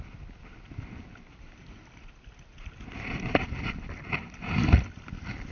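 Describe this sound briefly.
Water splashing as a hooked brown trout thrashes at the surface and is scooped into a landing net.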